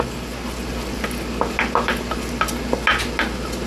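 Wooden spoon tapping and scraping scrambled egg out of a bowl into a stainless steel pan: a scattered run of light clicks and knocks.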